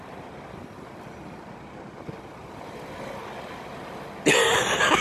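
Engine of a panel van stuck on wet grass, running steadily and faintly. About four and a half seconds in, loud laughter breaks in over it.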